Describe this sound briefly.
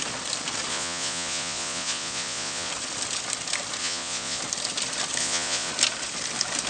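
Campfire crackling: a steady hiss of burning with frequent small, sharp pops and snaps.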